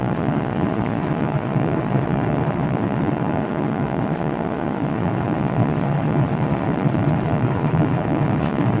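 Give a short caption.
Steady drone inside a semi-truck's cab cruising at highway speed: diesel engine hum mixed with tyre and road noise. A low engine hum swells and fades a couple of times.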